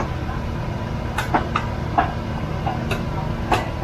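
Market background: a steady low rumble with scattered sharp knocks and clacks, about eight of them at irregular intervals.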